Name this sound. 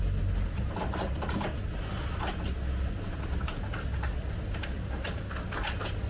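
washing machine rack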